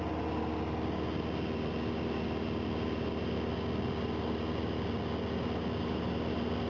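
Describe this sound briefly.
Cessna 172SP's four-cylinder Lycoming engine and propeller running steadily in flight, heard from inside the cabin as an even drone with a low hum under it.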